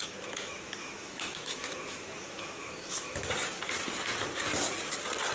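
Cardboard being handled: a few light knocks, scrapes and rustles as hands move the carton flaps and lift an inner cardboard box out of the shipping carton.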